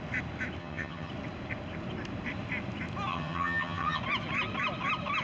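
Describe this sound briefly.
Mallards calling.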